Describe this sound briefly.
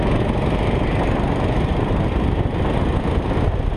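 Go-kart engine running at racing speed, heard from a camera mounted on the kart, with steady rushing wind on the microphone.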